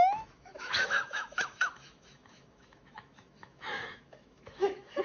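A person laughing in quick bursts, loudest between about a half and one and a half seconds in and again near the end. A short rising glide sounds just after the start.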